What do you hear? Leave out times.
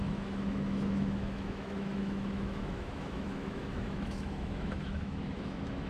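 A steady low engine hum running throughout, with wind noise on the microphone.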